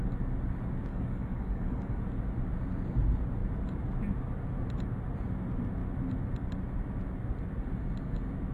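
Steady low rumble of a car's engine and tyres on the road, heard from inside the moving car's cabin, with one brief louder low thump a little under three and a half seconds in.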